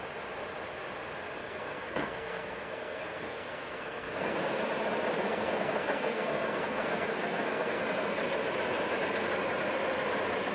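Samstar 40x160 engine lathe running, its 20 hp main motor driving the geared headstock and the four-jaw chuck: a steady mechanical running sound. One click about one and a half seconds in, and the running gets louder about four seconds in.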